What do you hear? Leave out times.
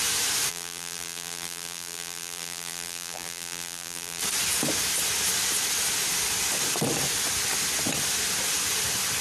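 Steady hiss of sliced squash cooking in oil in a hot non-stick fry pan. A few short knocks come through it.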